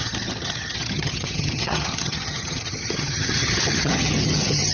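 Ground fountain firework spraying sparks with a steady hiss and scattered crackling pops, a sharper pop about four seconds in and the hiss growing louder near the end.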